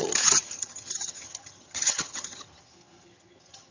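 A foil trading-card pack wrapper being torn open and crinkled by gloved hands, in several bursts over the first two and a half seconds.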